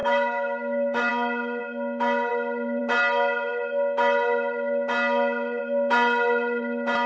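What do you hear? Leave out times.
Full peal of several church bells played on a bell-simulator program: the bells strike over a steady hum, overlapping and repeating.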